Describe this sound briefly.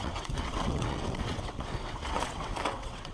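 RAAW Madonna full-suspension mountain bike running fast down a dirt trail: a rough, uneven rumble of tyres on dirt and the bike rattling over bumps, with wind buffeting the on-bike camera microphone.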